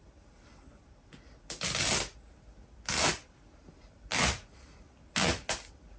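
Hands tearing apart a large plush stuffed dog toy, pulling at its fabric and stuffing: five short rustling, tearing noises, the last two close together.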